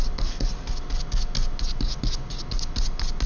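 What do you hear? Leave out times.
Flat paintbrush loaded with acrylic paint scratching and rubbing across paper in many short, irregular strokes.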